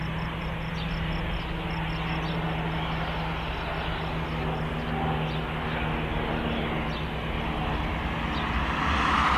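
Jet engines of a distant Airbus A320-family airliner taxiing: a low steady hum that grows louder near the end, with faint high chirps over it.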